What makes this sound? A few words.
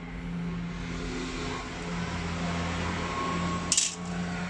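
motor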